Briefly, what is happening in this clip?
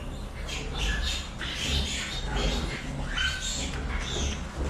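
Piglets squealing and squeaking in many short, overlapping calls as they suckle at a sow, over a steady low hum.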